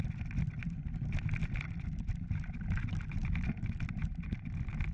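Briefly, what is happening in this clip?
Mountain bike rolling down a rocky, leaf-covered track: a constant low rumble with a steady clatter of sharp rattles from the bike over stones.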